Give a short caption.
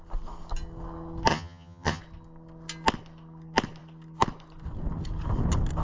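Semi-automatic pistol firing in strings of sharp shots, often in quick pairs, with short pauses between strings. Low rumbling noise fills the gaps between some strings.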